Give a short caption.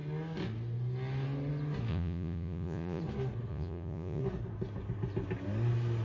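Volkswagen Golf's engine revving, its pitch rising and falling several times.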